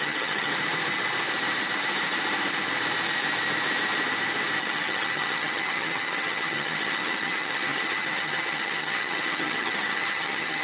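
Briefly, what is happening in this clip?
Cordless drill driver with a 1 1/8 inch spade bit boring through a wooden board, its motor and gears giving a steady high whine.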